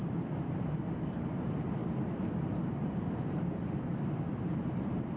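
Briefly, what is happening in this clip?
Steady low rumble of an Airbus A330-300 airliner taxiing, its engines and running gear heard from inside the cabin.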